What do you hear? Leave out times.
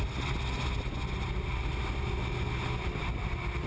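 Tuned Nissan GT-R's twin-turbo V6 (AAM 800+ package on its low boost setting) running hard on track.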